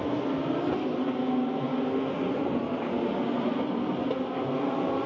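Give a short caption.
DTM GT3 race car engines running at racing speed on the circuit, a loud, steady, unbroken engine drone that holds its level throughout.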